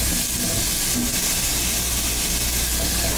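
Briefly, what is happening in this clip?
Chopped fresh garlic sizzling steadily in hot olive oil in a saucepan, stirred with a silicone spatula. It is the light sauté sizzle the cook wants, hot enough to cook the garlic without browning or burning it.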